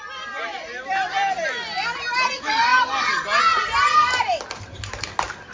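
Spectators and children talking in the background, then near the end a single sharp crack of a bat hitting a pitched softball.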